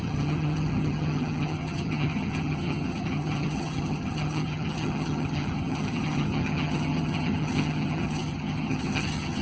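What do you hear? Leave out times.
A city bus heard from inside the cabin, pulling away and running up through the gears of its ZF Ecomat automatic transmission: a steady engine drone with a gearbox whine that changes pitch in steps at each shift.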